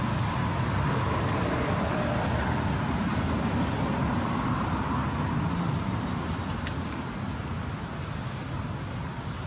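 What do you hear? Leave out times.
Steady low outdoor background rumble.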